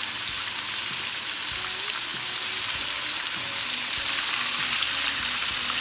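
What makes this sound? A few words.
frying fish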